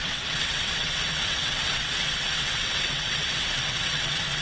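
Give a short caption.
Cessna 172SP's four-cylinder Lycoming engine and propeller running at a steady drone in flight, heard from outside the airframe under a steady rush of air across the camera.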